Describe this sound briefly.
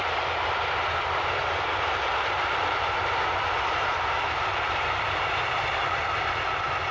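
Freight train rolling past at close range: a steady rush of wheels on rail from a long string of wagons, with a faint hum in a few tones that slowly drifts lower.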